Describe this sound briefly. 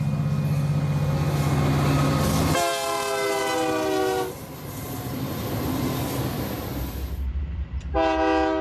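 Diesel freight locomotive horns blowing a chord of several notes.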